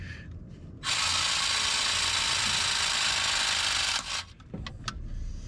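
Battery-powered press tool pressing a copper press fitting: its motor runs steadily for about three seconds and stops with a sharp click as the press completes, followed by a few lighter clicks.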